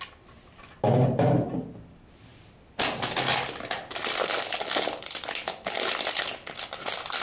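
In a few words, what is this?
plastic bag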